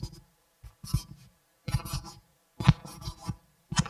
Sound effects > Objects / House appliances
Recording of leather swiping